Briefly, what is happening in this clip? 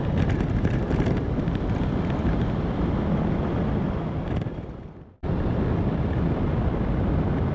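Wind rushing over a motorcycle-mounted camera's microphone, with the road and engine noise of the motorcycle riding along at a steady speed.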